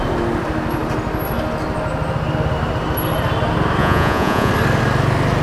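Motorcycle engine running under way, with road and wind noise; it gets a little louder about three and a half seconds in.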